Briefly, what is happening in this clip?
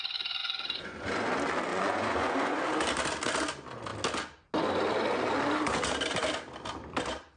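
Toy garbage truck rolling across a floor: a loud rattling whir of its plastic wheels and gears that rises in pitch.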